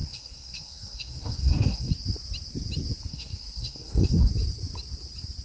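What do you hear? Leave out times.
Insects chirping in a fast, steady pulse throughout, over irregular low thuds and rustling from a caught snakehead fish being handled on a grassy bank.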